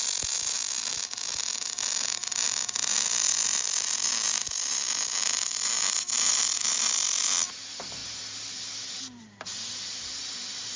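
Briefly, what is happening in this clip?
Semi-automatic wire-feed welder arc crackling and hissing steadily while it runs a weld along the seam between two steel floor plates.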